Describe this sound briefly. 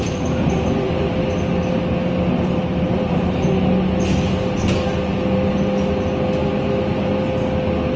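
Interior drone of a Scania K230UB bus on the move: the five-cylinder diesel engine and drivetrain run under a steady wash of road and tyre noise. The engine note steps up in pitch a few times as the bus gathers speed, and there are a few light rattles.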